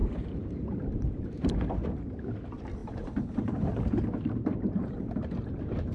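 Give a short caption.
Wind buffeting the microphone over water lapping against a small boat's hull.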